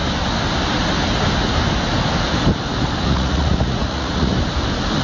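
The Narva waterfall: river water pouring over a wide stepped rock ledge in a steady, loud rush, with wind buffeting the microphone.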